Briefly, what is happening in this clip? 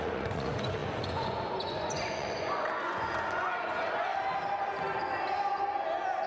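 Sound of a women's basketball game in a large hall: the ball bouncing on the hardwood court amid voices calling out on and around the court.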